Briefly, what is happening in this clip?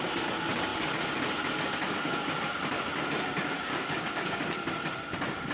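Tokyo Metro 10000 series electric train passing close by, its wheels clattering rhythmically over the rail joints.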